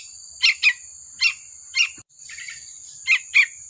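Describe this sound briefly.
Juvenile yellow-vented bulbul (trucukan) calling with short, sharp chirps.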